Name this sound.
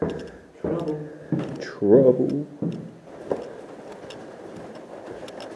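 footsteps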